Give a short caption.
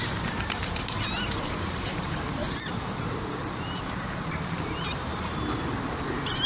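A bird giving a few short, high-pitched calls.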